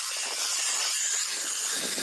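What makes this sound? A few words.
hedge trimmer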